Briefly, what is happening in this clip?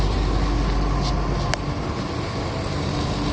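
Delhi Metro train heard from inside the coach: a steady low rumble and running noise with a constant hum throughout.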